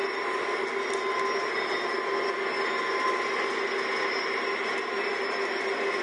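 Simulated diesel engine sound from the Legacy RailSounds of two lashed-up Lionel O-scale GE AC6000CW model locomotives, running steadily together with the noise of the model train rolling on three-rail track.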